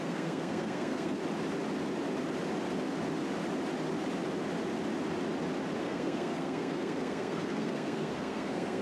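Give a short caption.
Steady, loud rushing hum of a subway train standing in an underground station with its equipment running, unchanging throughout with no horn, brakes or movement.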